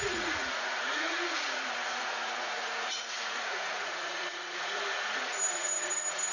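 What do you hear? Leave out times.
Heavy Hyundai forklift's engine running as it drives across the floor, its pitch rising and falling, over a steady factory hum.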